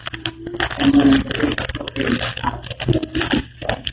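Close crinkling and crackling from something being handled right by the microphone, in quick irregular bursts.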